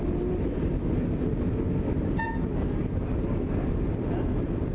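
Uerdingen VT 98 diesel railbus running along the line: a loud, steady rumble of engine and wheels on rail. About two and a half seconds in, its horn gives a very short blip.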